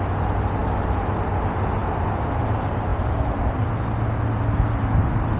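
Steady riding noise of an electric unicycle rolling over a dirt trail: a low rumble and broad hiss from wind buffeting the camera microphone and the tyre on the ground.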